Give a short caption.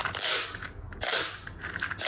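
Plastic pop tubes, the corrugated stretch-tube arms of a toy, being pulled out and pushed back, each stretch giving a short crackling rattle as the ribs snap open.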